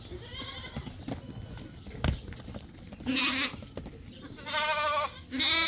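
Sheep bleating: a faint call about half a second in, then three louder, quavering bleats in the second half, with a single knock in between.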